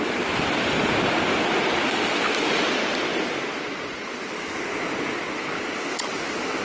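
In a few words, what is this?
ocean waves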